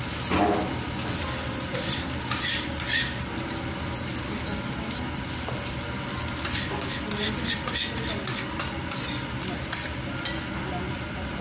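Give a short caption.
Kuroge Wagyu beef and vegetables sizzling on a steel teppanyaki griddle in a steady hiss. A metal spatula clicks and scrapes against the plate a few times, in small clusters.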